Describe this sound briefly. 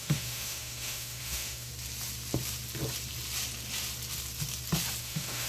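Crab, onion and garlic sizzling in garlic butter in a skillet, with a slotted spatula scraping and tapping the pan as the mixture is stirred.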